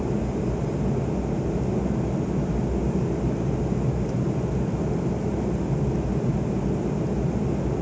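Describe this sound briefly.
Airliner cabin noise during the climb: steady engine and airflow rumble heard inside the passenger cabin, deep and unchanging in level.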